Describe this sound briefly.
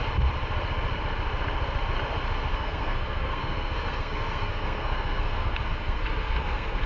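Motorcycle riding on a wet city road: its engine running under wind and tyre noise.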